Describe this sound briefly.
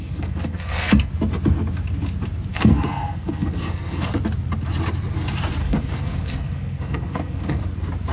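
Wrench work on a rear shock absorber's mounting bolts: scattered clicks, scrapes and rubbing of metal tools and hardware.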